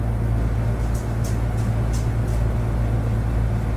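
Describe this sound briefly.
Steady machine hum with a deep rumble.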